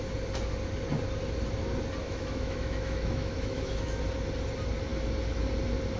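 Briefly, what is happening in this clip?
Steady low electrical-sounding hum and rumble with a thin steady tone above it, and a few faint clicks.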